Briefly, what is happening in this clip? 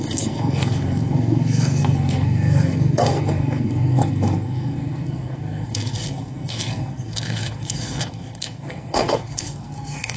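Scattered small clicks and scrapes of a kitchen knife peeling food by hand.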